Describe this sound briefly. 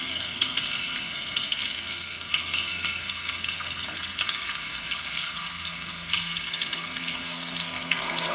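Experimental atmospheric sound piece made with popping candy, a straw and kitchen utensils.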